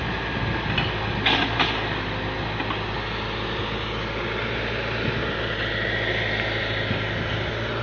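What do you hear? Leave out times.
Case 580K backhoe loader's diesel engine running steadily while the machine works, pushing brush and digging earth. A few sharp knocks and clanks from the working machine stand out above the engine.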